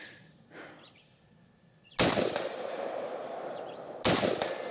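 Two single rifle shots from a PSA Harrington & Richardson retro M16A1 clone firing 5.56 mm ammunition, about two seconds apart, each followed by a long rolling echo.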